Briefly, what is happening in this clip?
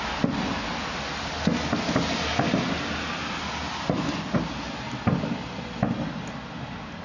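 Aerial firework shells bursting, a series of irregularly spaced sharp bangs over steady background noise.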